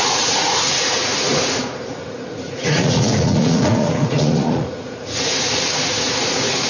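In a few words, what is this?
water tap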